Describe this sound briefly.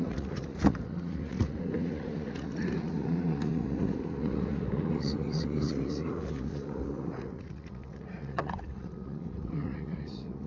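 Scattered clicks and knocks of gear being handled on a plastic kayak, including a yellow plastic measuring board set out for a fish, over a steady low rumble.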